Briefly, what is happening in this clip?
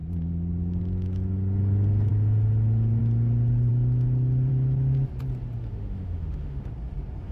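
Audi A3 1.9 TDI four-cylinder turbodiesel heard from inside the cabin while accelerating hard. The engine note climbs and dips sharply at two gear changes, with light cabin rattles.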